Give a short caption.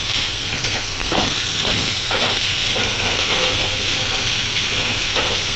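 Hot oil sizzling steadily in an aluminium kadai as crushed garlic and whole spices fry, with a steel ladle stirring through them and a few light clinks against the pan.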